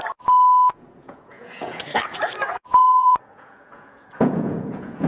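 Two loud, steady bleep tones of the kind edited in to cover swearing, each about half a second long, about two and a half seconds apart, with voices between them.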